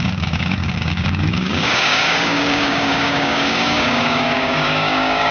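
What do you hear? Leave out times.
Gasser drag cars' engines running loudly at the starting line.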